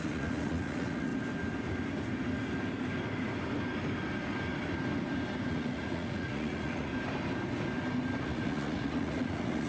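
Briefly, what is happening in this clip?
Steam-hauled heritage passenger train running along the track, its wheels clicking over the rail joints.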